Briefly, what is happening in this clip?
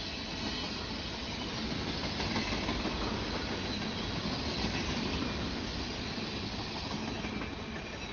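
Freight cars of a train rolling past at close range.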